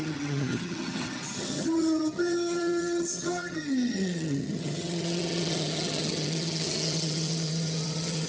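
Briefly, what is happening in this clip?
Diesel engines of farm-class pulling tractors.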